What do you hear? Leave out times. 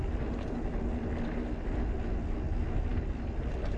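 Mountain bike ridden fast down a rough dirt road: wind rushing over the camera microphone, with the tyres rumbling and the bike rattling over the uneven surface.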